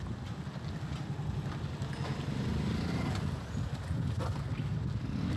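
Bicycle ridden over rough, stony dirt ground: a low, uneven rumble with scattered small rattles and knocks.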